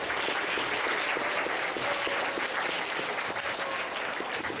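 An audience of schoolchildren applauding: many hands clapping at once in a steady, dense patter.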